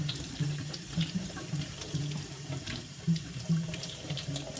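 Water running from a tap into a sink, a steady rush with small splashes.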